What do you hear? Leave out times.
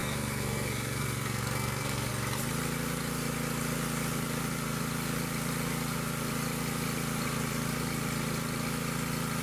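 Gas-engine pressure washer running steadily, with the hiss of the water spray from the wand.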